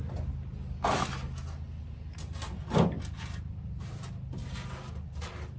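Scattered light clicks and knocks of small RC-car parts, screws and a hex driver being set down and picked up on a work table, a few sharper than the rest, over a steady low hum.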